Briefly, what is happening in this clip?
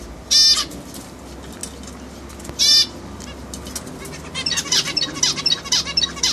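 Several zebra finches calling. After a quieter start comes a busy stretch of rapid, overlapping high calls.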